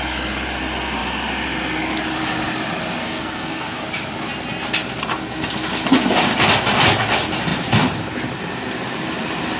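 Hydraulic excavator's diesel engine running steadily during a house demolition, with a burst of clattering and knocks, the heaviest about five and a half and seven and a half seconds in.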